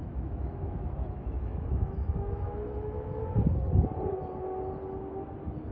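Supercars V8 race engines at speed out on the circuit, heard from a distance as drawn-out engine notes slowly sliding in pitch over a steady low rumble, swelling loudest about three and a half seconds in.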